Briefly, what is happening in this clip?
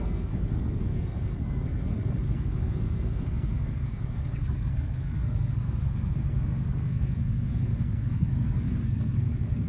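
Semi-truck's diesel engine and road noise heard from inside the cab while cruising on the highway: a steady low drone.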